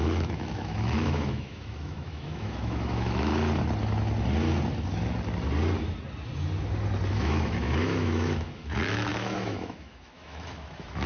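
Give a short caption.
Monster truck engine revving hard in repeated surges.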